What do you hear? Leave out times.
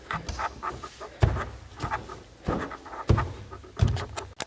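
Footsteps on a hardwood floor as someone walks while carrying the camera, about five heavy low steps with rustling and handling clicks.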